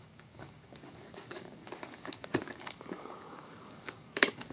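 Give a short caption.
Cardboard shipping box handled and opened by hand: irregular taps and knocks on the cardboard with crinkling of packing tape and plastic.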